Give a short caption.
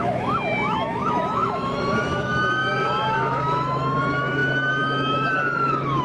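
Several police vehicle sirens wailing at once, their tones slowly rising and falling out of step with one another, over a steady low hum.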